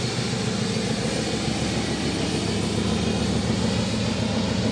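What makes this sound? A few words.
diesel locomotive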